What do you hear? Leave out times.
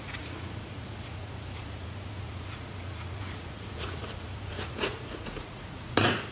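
Small clicks and taps from a makeup palette and brush being handled.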